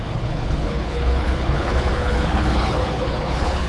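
Road traffic: a vehicle going past with a steady low rumble, its noise swelling about three seconds in.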